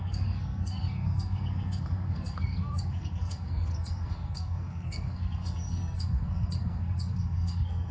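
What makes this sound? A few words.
wind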